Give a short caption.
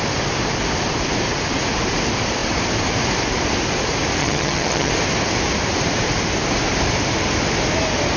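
Steady, loud rush of whitewater rapids, an even wash of churning water.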